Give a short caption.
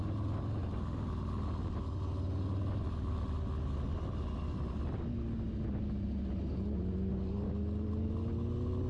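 Motorcycle engine running under way with a steady low rumble and road and wind noise.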